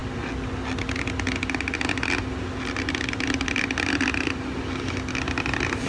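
Raw cornstarch crunching and squeaking in several short bursts, each about a second long, as it is squeezed in the fingers and chewed.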